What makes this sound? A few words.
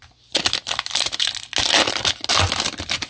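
card pack wrapper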